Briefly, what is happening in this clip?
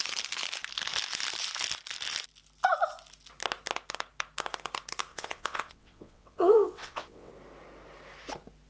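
Plastic shrink-wrap being peeled and torn off an iPhone box close to the microphone, crinkling and crackling in many sharp snaps.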